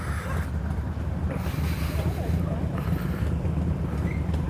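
Motorcycle engine idling with a steady low rumble, with faint voices behind it.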